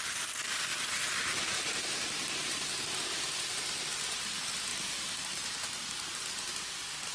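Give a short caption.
N-gauge model diesel railcar train, a Microace Meitetsu KiHa 8000 six-car set, running on TOMIX track with a steady hiss of wheels on rail and motor.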